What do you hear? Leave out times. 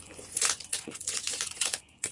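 Clear plastic protective film being peeled off a flat-screen TV, crinkling and tearing in irregular bursts.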